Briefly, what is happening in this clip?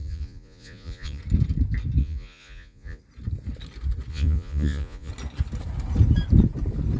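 Pair of Friesian horses pulling a four-wheeled carriage: hoofbeats on grass and sand with the carriage and harness rattling, under a low, uneven rumble that swells and fades.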